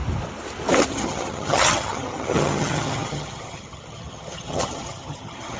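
Lake water lapping and splashing against the shore and pier pilings, with several louder splashes over a steady wash.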